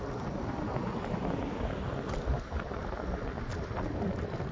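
Wind buffeting the microphone of a phone carried on a moving scooter: a heavy, steady rumble with a few clicks around the middle.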